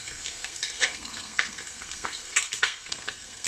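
An egg frying in hot cooking oil in a non-stick frying pan: a steady sizzle with irregular sharp pops and crackles of spitting oil.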